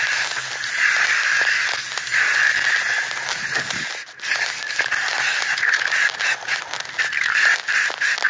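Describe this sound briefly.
Aerosol spray paint can hissing in short, repeated bursts as matte black paint is sprayed onto a motorcycle's spoked wheel rim, laying down a thin first coat. A steady high-pitched tone runs underneath throughout.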